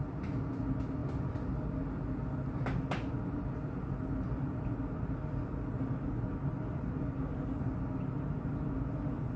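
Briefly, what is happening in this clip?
Steady low hum of a running ceiling fan.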